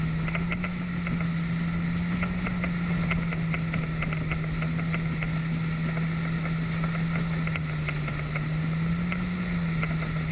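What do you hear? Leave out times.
Personal watercraft (jet ski) engine running steadily at high speed, with water rushing and spraying from its jet wash.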